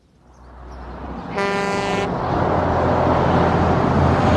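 A heavy truck bearing down: engine rumble rising steadily from near silence, with a loud horn blast about one and a half seconds in that lasts under a second, the rumble still growing louder at the end.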